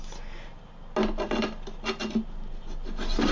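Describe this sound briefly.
Glass tarantula enclosure being handled while its door is tried for fit against a cork bark piece.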